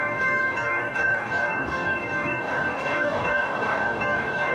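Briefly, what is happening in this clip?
Air horn of a Norfolk Southern GE AC44C6M locomotive sounding one long, steady chord of several notes, heard from a distance as the train approaches.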